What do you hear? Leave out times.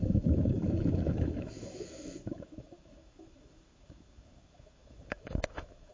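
Scuba diver breathing through a regulator underwater.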